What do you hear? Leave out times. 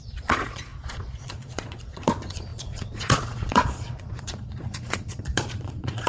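A pickleball rally.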